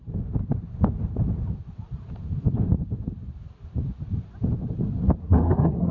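Wind buffeting the camera microphone in uneven gusts, a low rumble with occasional sharper pops.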